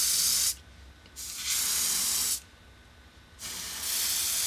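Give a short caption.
Dual-action airbrush spraying paint at about 10 PSI.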